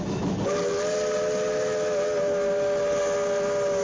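Steam locomotive chime whistle sounding one long, steady blast of several notes together, starting under a second in over the rush of the engine's steam and running noise.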